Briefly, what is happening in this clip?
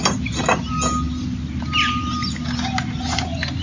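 Footsteps and scattered sharp knocks on a tiled roof as a metal pole is set down on the tiles and a man walks across them.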